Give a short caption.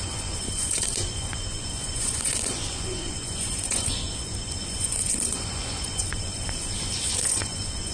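Sulcata tortoise biting and tearing at fresh leaves.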